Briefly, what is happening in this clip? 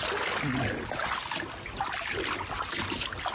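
Shallow creek water trickling and babbling.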